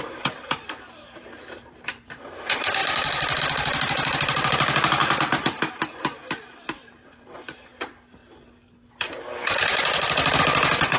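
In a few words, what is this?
jackhammer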